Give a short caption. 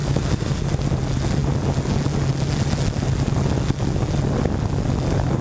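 Drone's motors and propellers humming steadily in flight, heard through the camera on board, with wind noise on the microphone.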